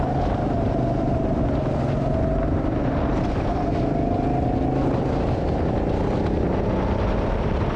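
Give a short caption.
Go-kart engine running under throttle, heard from the driver's seat.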